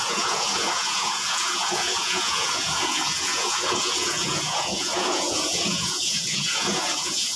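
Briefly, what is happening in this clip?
Clothes being hand-rinsed in a plastic basin, with irregular sloshing and splashing of water.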